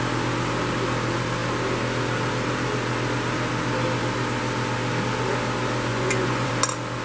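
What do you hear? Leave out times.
Steady mechanical hum of a fan-like running machine.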